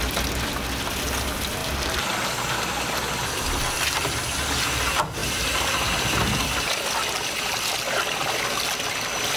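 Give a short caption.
Water rushing and splashing as boiled thin wheat noodles are drained in a plastic colander and rinsed by hand in a basin of running water, with a steady rushing noise throughout.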